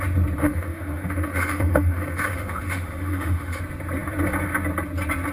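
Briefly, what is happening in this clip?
Crab fishing boat's engine running steadily, with the noise of the deck and water around it and occasional knocks.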